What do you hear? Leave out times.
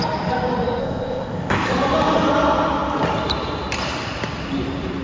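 Badminton rackets hitting a shuttlecock in a doubles rally.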